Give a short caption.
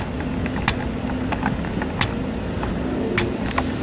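Camera handling noise: irregular sharp clicks and taps as a handheld camera is picked up and moved about, over a steady low hum.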